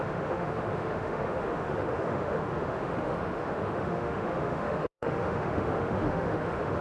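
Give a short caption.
Waterfall cascading over rocks into a pool.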